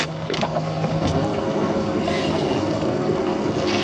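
Steady low mechanical hum aboard a bass boat, with a few light clicks and knocks in the first second and a half.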